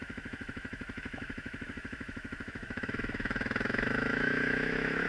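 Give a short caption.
Motorcycle engine running while riding.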